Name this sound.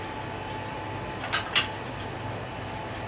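locomotive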